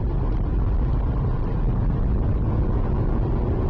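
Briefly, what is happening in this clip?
Steady road and engine rumble of a car driving, heard from inside the cabin.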